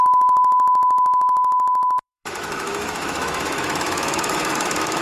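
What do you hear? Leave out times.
A loud, steady high test tone, as played over TV colour bars.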